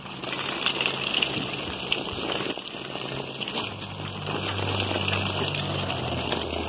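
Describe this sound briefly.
Outdoor spigot turned on with a few short rising squeaks from the valve.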